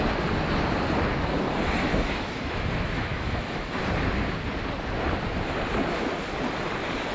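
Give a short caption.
Rushing water and breaking whitewater from a small wave being ridden on a longboard, with wind buffeting the microphone.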